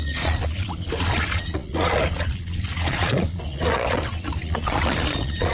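Water being bailed out of a wooden boat with a hand scoop: repeated splashes about once a second as each scoopful is thrown over the side, with a sharp knock of the scoop against the hull a little over three seconds in.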